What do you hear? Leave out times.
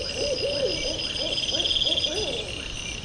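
Night-time woodland chorus of animal calls.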